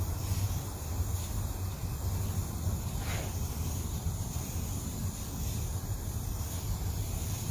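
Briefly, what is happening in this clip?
Aerosol spray-paint can hissing in short bursts.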